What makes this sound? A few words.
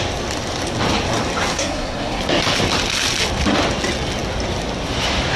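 cleaver, plastic bag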